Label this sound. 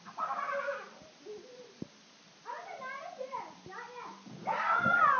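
child voice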